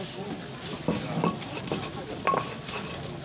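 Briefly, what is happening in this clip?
Food-prep handling at a hotteok stall.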